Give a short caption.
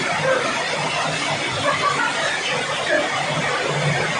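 Waterfall pouring steadily into a rock pool, a constant rushing splash, with faint voices and laughter of swimmers beneath it.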